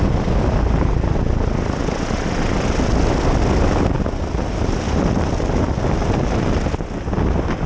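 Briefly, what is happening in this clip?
Rescue helicopter's rotor and turbine running steadily at a hover, heard at close range.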